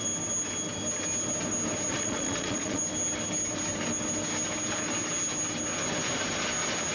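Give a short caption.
Railway track maintenance machine (ballast regulator) working along the track on its cleaning pass, with loud, steady machine noise.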